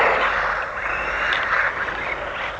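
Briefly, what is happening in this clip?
Small 1:16 four-wheel-drive electric RC car driving on asphalt: its motor whine and tyre noise rise and fall in pitch and loudness as it speeds up and slows.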